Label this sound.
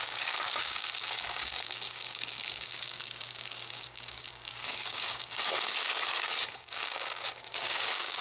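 slime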